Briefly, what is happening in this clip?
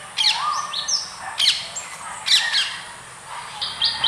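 Birds chirping and calling.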